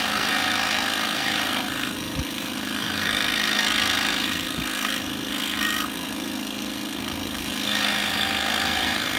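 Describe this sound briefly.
Tabletop scroll saw running with a steady fast reciprocating buzz as its fine blade cuts a small wooden puzzle piece.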